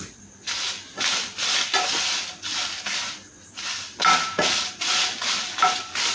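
Dried red chillies being stirred and scraped with a wooden spatula in a dry nonstick pan, roasting without oil: a run of short scraping strokes, about two to three a second, starting about a second in.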